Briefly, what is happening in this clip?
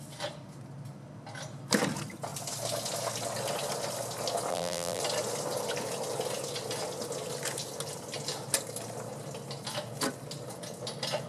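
Metal clinks and knocks of a lifting chain being rigged to a 6.5 diesel cylinder head.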